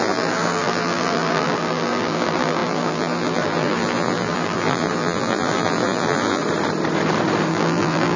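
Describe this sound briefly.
Rebuilt Chrysler 318 poly V8 inboard of a 1960s Everingham racing runabout running steadily with the boat under way at speed, along with the rush of water off the hull.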